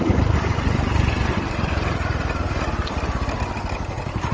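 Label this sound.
motorcycle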